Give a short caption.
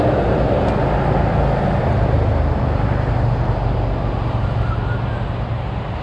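Old John Deere excavator's diesel engine running steadily with the hydraulics working.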